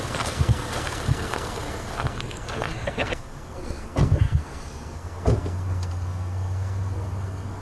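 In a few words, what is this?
car engine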